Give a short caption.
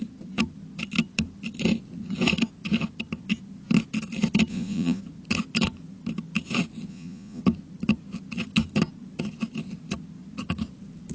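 Metal dental hook scraping and picking at a Blue Yeti microphone's metal grille to dig out crushed meringue, heard right at the microphone.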